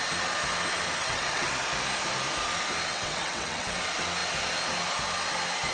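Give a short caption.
Britânia 700 W upright stick vacuum cleaner running steadily as it is pushed across a hard floor, sucking up scattered grains of rice.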